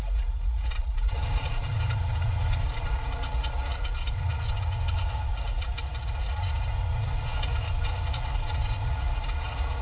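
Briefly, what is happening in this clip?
Polaris RZR 900's twin-cylinder engine running at low trail speed, heard from inside the cab.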